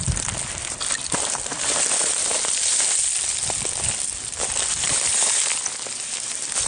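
Boots crunching and sliding over loose shale scree, the broken rock plates grinding and clinking underfoot with many scattered clicks.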